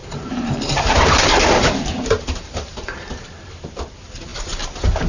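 Racing pigeons cooing in their loft, with a loud rustling rush of noise about one and a half seconds in.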